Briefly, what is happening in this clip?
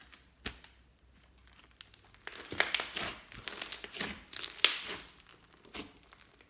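Hands kneading and pressing a large mass of glossy slime mixed with small foam beads, giving a dense, sticky crackling.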